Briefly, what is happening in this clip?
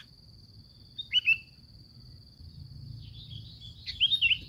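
Sooty-headed bulbul (kutilang) calling.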